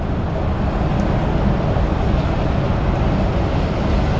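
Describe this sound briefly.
Steady low rumble of boat engines on the water, mixed with wind on the microphone.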